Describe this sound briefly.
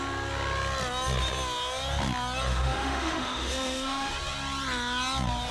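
OS 105HZ-R two-stroke glow engine of an RC nitro helicopter in flight, its high whine rising and falling in pitch as the helicopter manoeuvres, with a few short low thumps along the way.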